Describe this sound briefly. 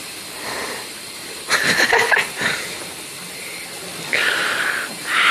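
French bulldog's raspy, snuffling breath noises as it wrestles on its back with a hand.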